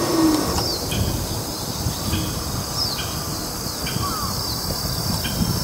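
Birds calling from the roadside trees: short chirps repeated about once a second, with a few thin, downward-sliding calls, over a low rumbling noise that grows louder near the end.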